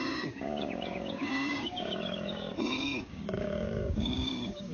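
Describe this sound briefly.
Koala bellowing.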